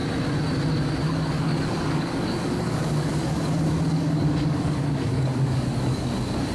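Class 55 Deltic diesel locomotives' Napier Deltic two-stroke engines running with a loud, steady low drone and a steady high whine above it.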